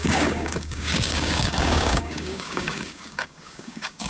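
Footsteps in snow with rustling, a few scuffs in the first two seconds, then quieter with scattered light clicks.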